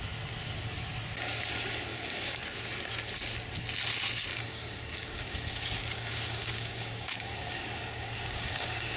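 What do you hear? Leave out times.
Rustling through long grass and nettles with scattered sharp clicks and crackles, from movement and handling while following a pheasant on foot.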